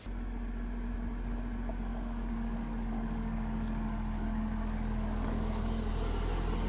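Farm tractor's diesel engine running steadily as the tractor drives up a gravel road and passes close by, starting suddenly about half a second in and growing slightly louder as it nears.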